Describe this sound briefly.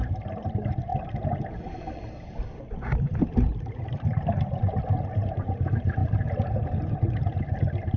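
Underwater ambience.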